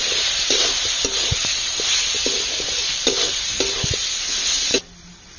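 Ground spice paste with onion and bay leaves sizzling in hot oil in a metal karahi, while a flat steel spatula stirs and scrapes the pan in repeated strokes: masala being fried. The sizzle cuts off suddenly about four and a half seconds in, leaving only a couple of faint spatula clicks.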